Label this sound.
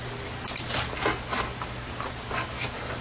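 computer clicks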